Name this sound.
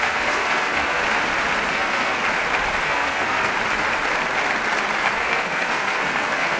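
crowd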